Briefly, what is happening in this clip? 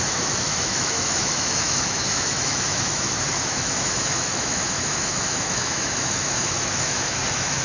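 Steady rush of water as the ferry's wake foams and churns along the hull, with a low steady hum underneath.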